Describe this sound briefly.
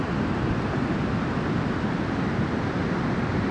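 Steady, even wash of ocean surf breaking on a beach.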